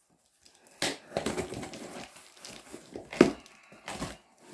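A knife slitting the packing tape along the top seam of a cardboard shipping box, with scraping and crinkling of tape and cardboard starting about a second in. A louder sharp crack comes about three and a half seconds in, and another shortly after.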